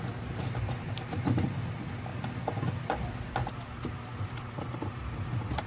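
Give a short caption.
Hand screwdriver turning the mounting screw of a small power transformer on a turntable's base: faint, scattered small clicks and scrapes.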